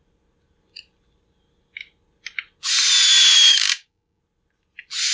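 Cordless screwdriver driving screws into a chainsaw's plastic housing: two short runs about two seconds apart, each about a second long, with a steady whine that dips slightly in pitch near the end of the first. A few light clicks of parts being handled come before.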